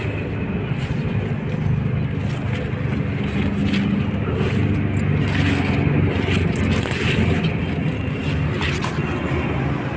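Steady low outdoor background rumble with a few faint clicks and rustles.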